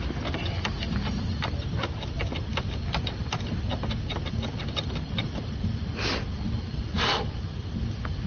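Tent pole sections being handled and fitted together, with many light, irregular clicks and taps, then two short rustles near the end.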